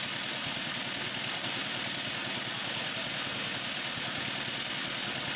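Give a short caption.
Motor-driven high-pressure washer pump running steadily with a fast, even pulse, over the hiss of water spraying from its hose.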